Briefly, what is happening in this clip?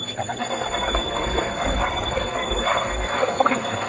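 Valve seat machine spinning a single-blade radius cutter in an exhaust valve seat of a cylinder head: a steady high whine over a rough chattering cut.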